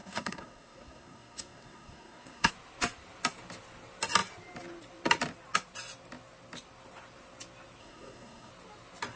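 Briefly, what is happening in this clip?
Eating sounds: a metal spoon and fork clicking and clinking against a plate at irregular moments, about a dozen sharp clicks with softer ones between, over a faint steady hum.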